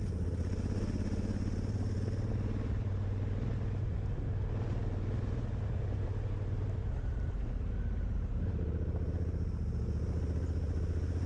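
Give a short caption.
Honda Africa Twin adventure motorcycle's engine running steadily while riding along a gravel road, heard from a camera on the rider.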